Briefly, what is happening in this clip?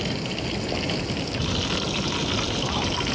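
Fish steaks sizzling and crackling in hot frying oil in an aluminium pot, a steady hiss.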